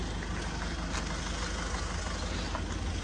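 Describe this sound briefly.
An engine idling steadily, a low continuous hum.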